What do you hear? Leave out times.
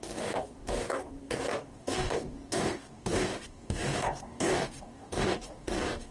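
A white-bladed knife cutting through packed kinetic sand.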